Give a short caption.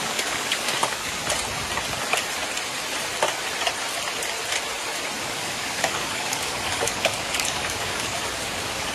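Heavy hail and rain pelting down: a dense, steady hiss studded with many sharp ticks of hailstones striking.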